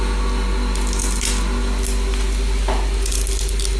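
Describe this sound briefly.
Leafy saag greens being cut by hand, their stalks giving short crisp snips in small scattered clusters. A steady low hum runs underneath.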